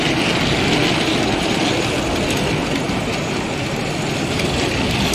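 A model train running along the layout's track, heard as a steady rumble under the even background noise of an exhibition hall.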